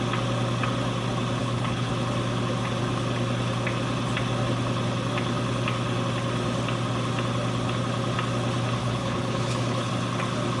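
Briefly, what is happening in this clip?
Electric potter's wheel running at a steady speed: a constant low motor hum, with a few faint ticks.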